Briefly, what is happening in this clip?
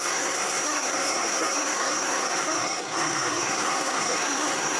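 Bridgeport milling machine running a 60-degree dovetail cutter through an aluminum block: the spindle's steady hum.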